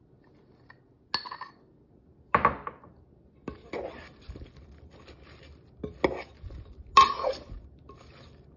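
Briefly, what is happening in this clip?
Metal spoon clinking and scraping against a stainless steel mixing bowl while cauliflower florets are tossed in sauce.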